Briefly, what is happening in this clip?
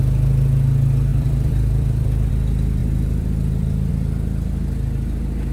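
A WWII-type Jeep's four-cylinder flathead engine idling steadily, running on a freshly rebuilt fuel pump and carburettor.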